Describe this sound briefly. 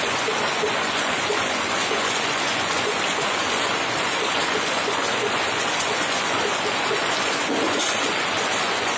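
Heavy rain pouring steadily onto trees, leaves and wet ground, with runoff streaming off the roof eaves.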